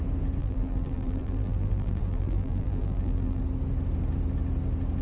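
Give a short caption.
Steady low rumble of a car ferry's engines heard from the open deck.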